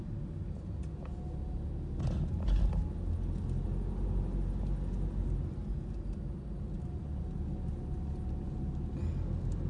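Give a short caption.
Car driving, heard from inside the cabin: a steady low rumble of engine and road noise.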